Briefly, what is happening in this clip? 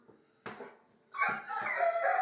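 Black Labrador retriever giving two long, wavering cries.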